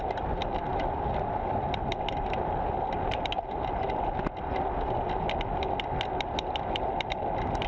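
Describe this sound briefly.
Riding noise picked up by an action camera on a moving bicycle: a steady rush of wind and tyre rumble, with many small clicks and rattles throughout.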